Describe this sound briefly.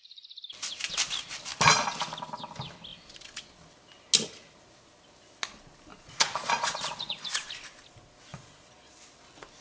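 Kitchen preparation sounds: utensils and dishes clinking and knocking in many sharp taps, in two stretches broken by a pause with a faint high-pitched chirping sound.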